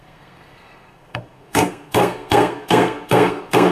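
A plastic hammer striking the bullet seater of a Lee Loader die to seat a bullet into a cartridge case. One light tap comes a little over a second in, then six sharp, evenly spaced blows at about two and a half a second.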